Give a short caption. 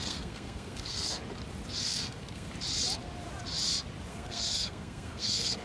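Fly line being stripped in by hand through the rod guides in short, even pulls.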